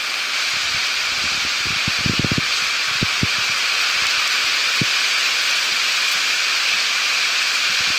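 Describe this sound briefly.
Heavy rain pouring down in a steady, loud hiss. A few short, soft knocks sound over it.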